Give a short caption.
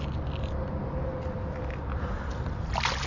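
Lake water splashing and sloshing as trout are rinsed in a landing net.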